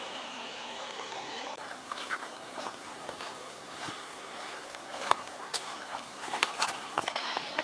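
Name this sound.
insects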